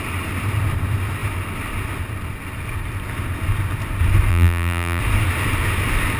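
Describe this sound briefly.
Mountain bike descending a rough dirt trail at speed: wind rushing over the microphone, with tyre noise and frequent knocks and rattles from bumps and rocks.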